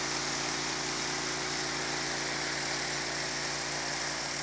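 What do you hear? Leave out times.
Pressure-washer surface cleaner spraying high-pressure water onto concrete, a steady loud hiss from the jets under its housing over the constant drone of the pressure washer's engine.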